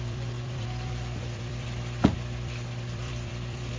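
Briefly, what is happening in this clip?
Knife work on a cutting board as a rock bream is filleted.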